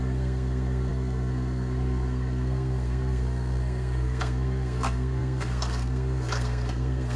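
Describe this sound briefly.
Bobcat E20 mini excavator's diesel engine running steadily as it digs a trench in hard dirt. Sharp knocks and clanks of the bucket are scattered through.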